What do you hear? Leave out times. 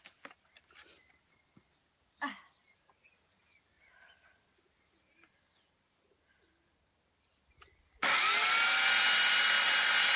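A few knocks and clatters.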